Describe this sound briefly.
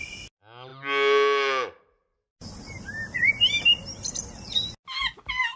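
A run of separate animal sounds.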